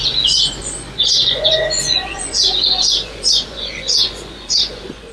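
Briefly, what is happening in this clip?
Several birds singing, a dense run of quick, high chirps and short trills overlapping one another.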